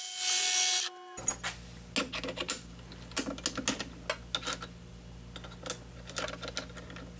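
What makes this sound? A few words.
metal lathe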